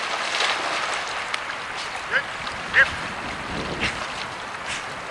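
Two short duck quacks, about two and two and a half seconds in, the second louder, over a steady wash of splashing water and rustling dry reeds.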